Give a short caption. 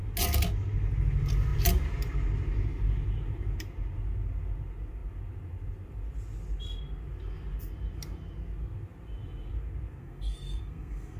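Hot air rework gun blowing on a phone board, a steady low rumble, to melt the solder seating a new USB Type-C charging jack. A few sharp clicks of metal tools are heard over it.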